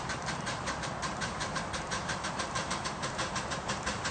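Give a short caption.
Miniature steam locomotive hauling a passenger train, its rapid, even chuffing beats growing steadily louder as the train draws near.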